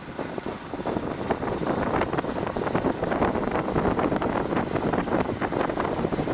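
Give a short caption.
Wind buffeting the microphone and road noise from a vehicle riding along a dirt road.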